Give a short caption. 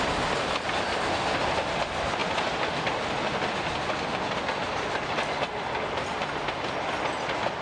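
Durango and Silverton narrow-gauge train rolling past.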